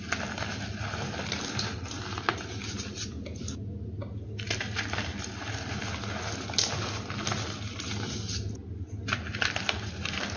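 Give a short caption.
A crunchy, powdery reform block made with fizzy water being crushed by hand.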